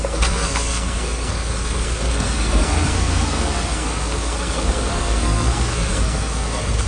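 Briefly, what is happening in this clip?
Mahindra Thar heard from inside its cabin, creeping over a rough, rocky dirt road: a steady low engine and road rumble.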